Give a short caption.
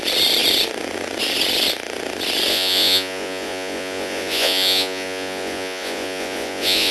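Small electric gearbox motor and plastic gears of a remote-controlled Lego Technic tracked vehicle whirring in about seven short bursts as it is driven.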